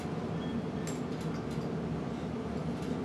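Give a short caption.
A steady mechanical hum with a few faint scattered clicks.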